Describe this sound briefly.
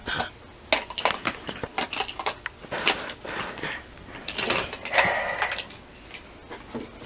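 Light plastic toy dishes and play food being handled on a toy table: a run of irregular small clicks, taps and clatters, with some rustling.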